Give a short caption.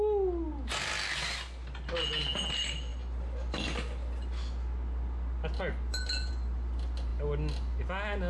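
Cordless impact wrench hammering on the threaded rod of a bushing press, pressing a tight control arm bushing into the axle housing's bracket. It starts in short bursts.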